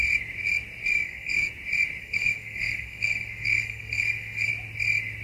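A cricket chirping steadily at night, a short high-pitched chirp about twice a second. A steady low hum lies underneath.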